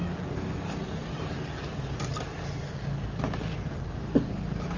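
Induction cooker humming steadily under a hiss from the pan of frying vegetables, with tongs knocking and scraping against the stainless pan a few times, the sharpest knock near the end.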